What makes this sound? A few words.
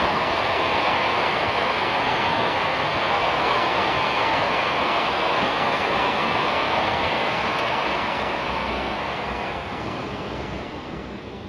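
ocean waves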